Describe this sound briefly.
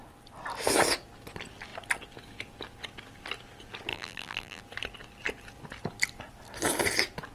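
Close-miked chewing of malatang.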